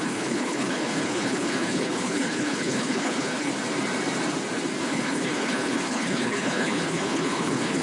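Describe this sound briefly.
1999 Roland 704 four-colour sheetfed offset printing press running: a loud, steady mechanical clatter.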